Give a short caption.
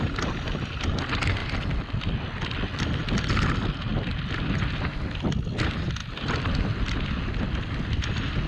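Mountain bike ridden along a dry dirt trail: steady wind rush over the microphone with tyres rolling on dirt and loose gravel, and frequent clicks and rattles from the bike and kicked stones.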